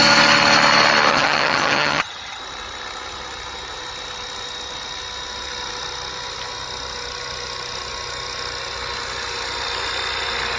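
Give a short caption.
600-size scale RC helicopter flying in and landing: the rotor and drivetrain whine grows steadily louder as it comes in low.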